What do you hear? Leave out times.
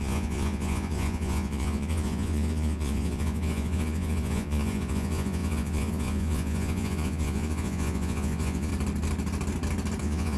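V8 engine with a four-barrel carburettor, fitted in a Datsun Z-car drag car, idling loudly and steadily with a deep, even rumble.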